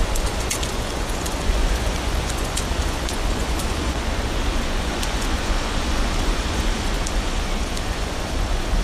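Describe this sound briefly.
Small wood fire just lit, crackling, with scattered sharp pops over a steady hiss.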